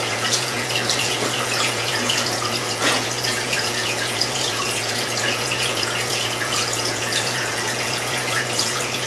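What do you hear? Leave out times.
Saltwater aquarium's water circulation running: a steady trickling and bubbling of water over a constant low hum.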